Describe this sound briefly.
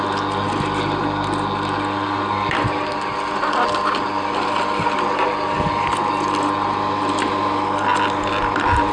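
Omega Juice Cube 300S horizontal slow juicer running at maximum pressure, its motor and gear drive humming steadily as the auger crushes iceberg lettuce and celery. A few sharp clicks stand out over the hum.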